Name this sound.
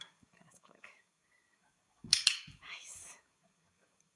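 clicker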